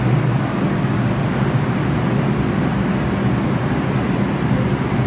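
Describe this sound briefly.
NYC subway IRT R142/R142A train running through the station on the track beside the platform.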